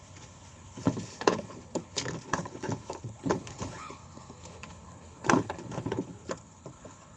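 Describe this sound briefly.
Plastic washing-machine housing and parts being handled and fitted by hand.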